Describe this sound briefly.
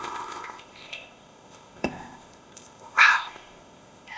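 A cat meowing.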